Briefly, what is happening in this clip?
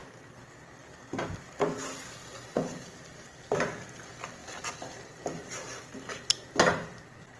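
Wooden spatula scraping and knocking against a stainless steel pot in irregular strokes as spices are stirred into an onion-tomato masala.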